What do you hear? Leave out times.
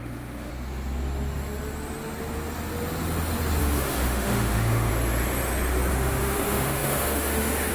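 Northern Class 195 diesel multiple unit pulling away and passing close by, its underfloor diesel engines accelerating.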